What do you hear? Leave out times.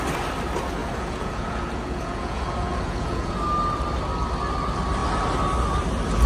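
A raised dump-truck bed unloads roofing debris, broken shingles and paper sliding and crashing onto a concrete floor over the truck's running engine.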